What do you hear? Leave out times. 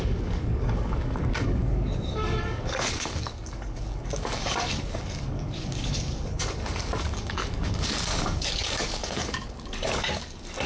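Footsteps crunching and scraping over rubble and dirt, giving irregular clicks and crackles, over a steady low rumble.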